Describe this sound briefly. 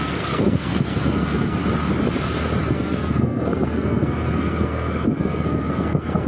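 Riding on a motorcycle: the engine running and road noise under gusty wind buffeting the microphone, with a thin steady whine over it.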